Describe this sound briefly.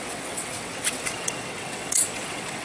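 Small, sharp clicks and taps at irregular intervals, a few much louder, from a metal backplate being pried and worked off an iPhone 6 display assembly with a plastic pry tool and tweezers. A faint hiss lies under them.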